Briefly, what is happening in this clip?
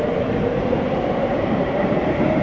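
Metro train running through an underground station.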